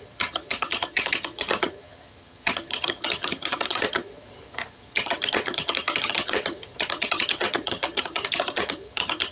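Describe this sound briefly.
Typing on a Cherry MX 2.0S full-size mechanical keyboard with tactile Cherry MX Brown switches: fast runs of slightly damped key clicks, broken by a few short pauses.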